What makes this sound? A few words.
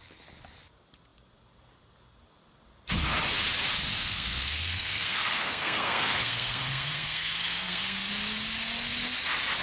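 air blow gun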